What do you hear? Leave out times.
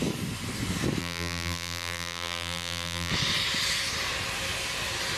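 Steam locomotive C62 2 venting steam at its front end from the cylinder drain cocks.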